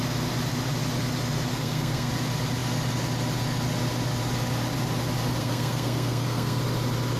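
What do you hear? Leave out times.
Lincoln 1132 conveyor pizza oven running: a steady low hum from its blower fans and conveyor motor, with a few faint ticks.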